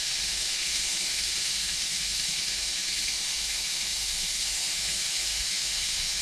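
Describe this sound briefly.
Stuart S50 model mill engine running on compressed air fed by hand from an air gun.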